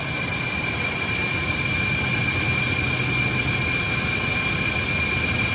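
Steady low rumbling drone with a thin high-pitched hum over it, unchanging throughout, with no distinct events.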